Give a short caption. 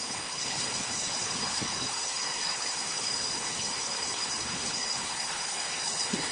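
F/A-18F Super Hornet's twin General Electric F414 turbofan jet engines running steadily with a high whine.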